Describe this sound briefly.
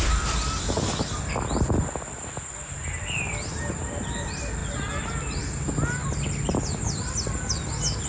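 Evening outdoor ambience: many short, high bird chirps over a low steady hum, with a thin constant high tone and occasional knocks.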